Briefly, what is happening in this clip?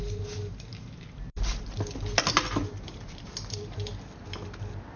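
Metal leash clips and hardware jingling and clinking as the leash is handled, in scattered light clicks.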